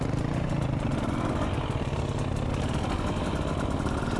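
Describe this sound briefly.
Dirt bike engine held at low revs with a steady, even pulsing beat, as on a slow descent.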